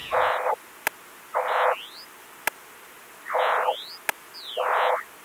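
Depth-vOICe sensory-substitution soundscapes: four left-to-right scans of a depth image, each a dense cluster of tones about two-thirds of a second long whose pitch spread traces a standing person. A raised arm is heard as a thin high tone that rises at the end of the first two scans and falls at the start of the last two, as the person switches arms. Sharp clicks fall between the scans.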